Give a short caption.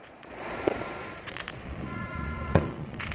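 New Year fireworks and firecrackers going off: a long run of sharp, irregularly spaced bangs.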